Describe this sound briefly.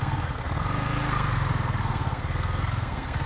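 Motorcycle engine running under load while ridden off-road.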